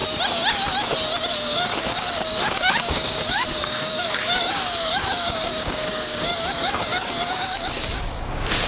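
Husqvarna 345 two-stroke chainsaw running at a distance with a whining buzz, its pitch wavering and dipping as the throttle is worked. It stops about seven and a half seconds in.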